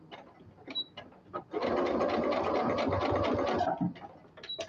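Brother electric sewing machine stitching in one short run of about two seconds, starting near two seconds in, with a few light clicks of the fabric and machine being handled before and after it.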